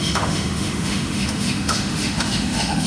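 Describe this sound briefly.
Hex key turning a steel adjustment screw in a quartz bar holder, making many small irregular metal ticks and faint squeaks as the bar's height is lowered. A steady low hum runs underneath.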